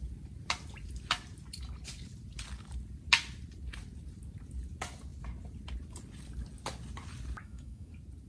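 Irregular sharp wet pops and clicks at the water surface, about a dozen, the loudest about three seconds in, over a steady low rumble; typical of shark catfish gulping at the surface.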